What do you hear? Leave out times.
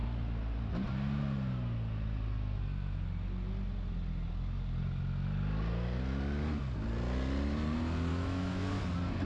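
BMW R 1300 GS 1300 cc boxer-twin engine under way, its pitch climbing as it revs and dropping back again and again, as it accelerates and shifts or eases off. A steady rush of noise runs beneath it.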